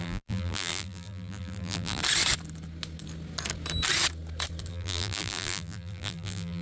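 Cordless DeWalt impact driver with a socket run in about four short bursts, loosening the nuts on the studs of a submersible well pump motor's end. Sharp metal clicks of the socket and tools come between the bursts.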